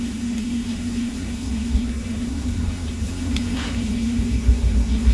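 A steady low hum at one pitch, with a deeper rumble that grows louder over the last second and a half and a faint tick about three and a half seconds in.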